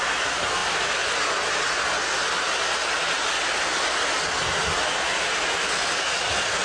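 Steady rushing, hissing noise at an even level, with a few low thumps about halfway through and near the end.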